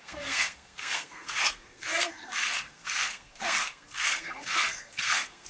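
Wool being carded with a pair of wire-toothed hand carders: rhythmic brushing strokes as one card is drawn across the other through the fibres, about two strokes a second.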